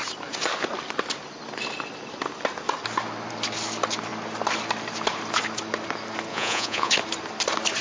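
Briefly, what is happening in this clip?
Tennis rally on a hard court.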